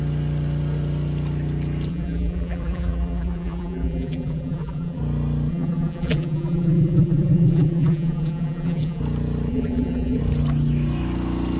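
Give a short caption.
An engine running steadily with a low hum, its speed drifting up and down a little.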